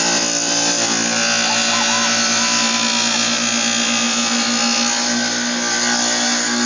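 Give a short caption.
Kobalt wet tile saw running under load as its blade cuts through a firebrick: a steady motor hum under a loud, continuous grinding hiss.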